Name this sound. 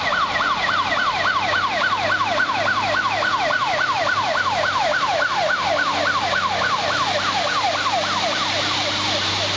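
fire engine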